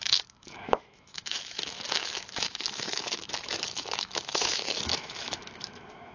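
Clear cellophane wrapper of a 1989 Fleer baseball card rack pack crinkling and tearing as hands pull the stack of cards out of it. The stiff plastic is hard to tear open. The crackling is densest in the middle and dies down near the end.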